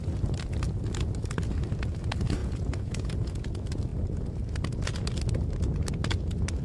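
Wood fire burning: a steady low rumble of flame with frequent sharp crackles and pops, the loudest about one and a half seconds in and again about four and a half seconds in.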